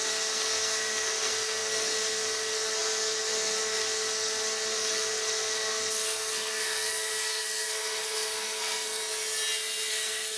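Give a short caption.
Table saw running steadily while it bevels a block of solid beech: a steady hum with a whine on top.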